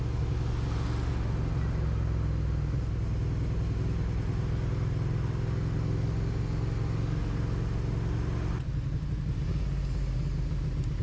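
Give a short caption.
Suzuki SV650X's V-twin with a Scorpion aftermarket exhaust running at a steady cruise, heard from on board the bike over a steady rush of noise.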